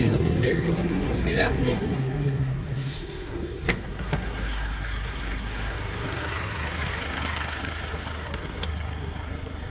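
Kioti 5310 compact tractor's diesel engine running, then dropping to a steady idle about two seconds in, with a sharp click about four seconds in.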